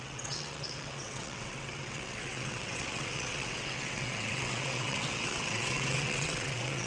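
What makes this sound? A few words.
vehicle engine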